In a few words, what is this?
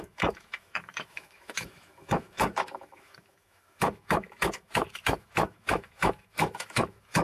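hammer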